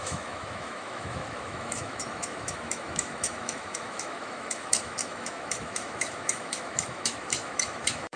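A fork beating two eggs in a ceramic bowl, clicking against the bowl about four times a second from about one and a half seconds in, over a steady background hiss; the sound cuts off abruptly near the end.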